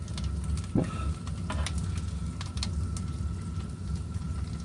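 Asparagus sizzling in olive oil in a frying pan on a gas camp stove, with scattered small crackles over the burner's steady low rumble. One louder knock about a second in.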